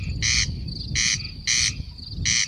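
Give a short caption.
Corncrake calling.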